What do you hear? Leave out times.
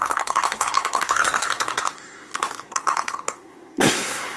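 Rapid, steady clicking rattle of a small handheld object being shaken fast back and forth in a shake-weight motion.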